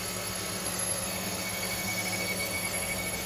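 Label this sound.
machine hum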